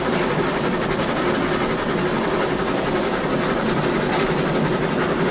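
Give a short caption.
Pencil drawing on the paper of a spiral-bound sketchpad: a steady, continuous sound of close strokes on paper.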